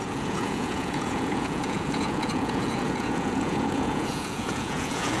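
Steady rushing roar of a gas burner under a steel pan of sauce, with faint crackling from the pan.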